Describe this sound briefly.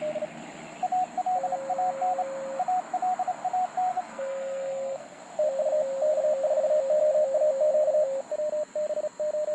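Morse code from a Mountain Topper MTR4B QRP transceiver: a CWT exchange of call signs, names and member numbers keyed back and forth. Two signals sit at slightly different pitches over a steady band hiss.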